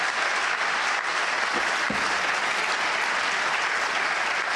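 Audience applauding: steady, dense clapping from a large crowd.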